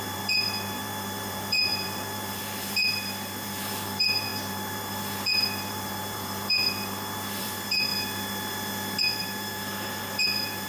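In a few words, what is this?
induction heater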